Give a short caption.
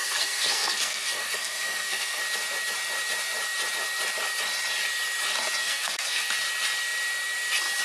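Numatic cylinder vacuum cleaner running with its Airo Brush floor head pushed over carpet.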